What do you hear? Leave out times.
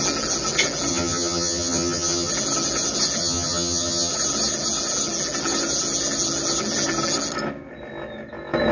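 The milling spindle of a 1998 Shoptask XMTC lathe-mill combo runs steadily, turning a boring head that is boring out an aluminium part.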